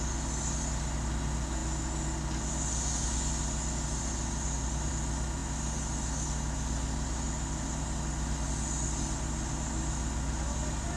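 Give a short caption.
Tuckerbilt T630 concrete transporter's engine running steadily, heard from the operator's cab, with a high hiss that swells and fades a few times.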